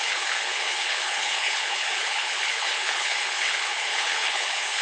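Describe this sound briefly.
A steady, even hiss with no distinct sounds standing out from it.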